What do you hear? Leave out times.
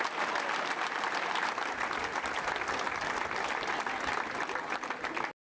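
Large audience applauding.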